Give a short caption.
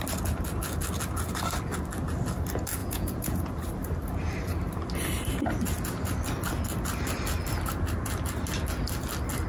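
A corgi and a rabbit gnawing at a raw carrot and its leafy tops.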